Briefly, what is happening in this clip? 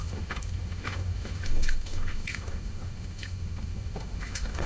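Close-miked ASMR eating sounds: fingers tearing the skin and meat of a rotisserie chicken, with chewing, heard as many short clicks.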